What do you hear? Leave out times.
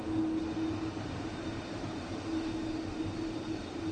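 Jet airliner's engines running as it taxis along the runway after landing.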